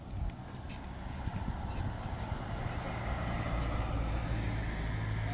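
A road vehicle driving past: a low engine and tyre rumble that swells to its loudest a few seconds in, then eases off.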